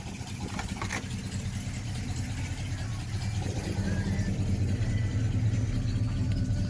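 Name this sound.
truck engine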